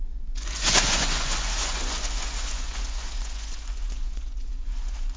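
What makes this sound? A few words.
crackling noise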